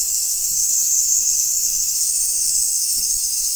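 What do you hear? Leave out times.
A chorus of summer cicadas buzzing continuously, a steady high-pitched drone.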